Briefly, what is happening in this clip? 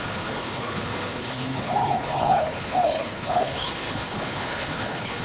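Young laughing kookaburra making a weird gurgling noise, the calls of a hungry chick.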